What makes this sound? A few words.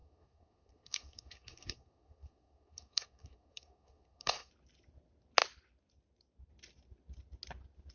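twigs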